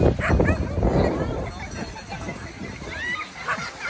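A dog barking and yipping a few times, with a longer whining yip about three seconds in, among the voices of people nearby.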